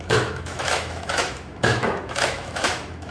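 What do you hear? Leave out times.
Nerf Delta Trooper dart blaster being primed with its top slide and fired over and over.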